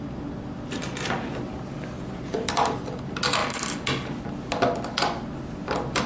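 Plastic Lego pieces clicking and clattering as they are handled and pressed onto a model car, in a string of short, sharp clicks that starts about half a second in.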